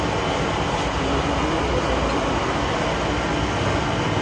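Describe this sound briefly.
Steady, loud rumble of a nearby heavy engine running, with a low drone that shifts slightly in pitch a few times.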